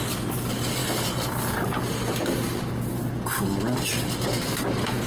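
Letterpress platen press cycling through an impression: a steady motor hum under scattered, irregular clanks and clicks of the mechanism. A man laughs about half a second in.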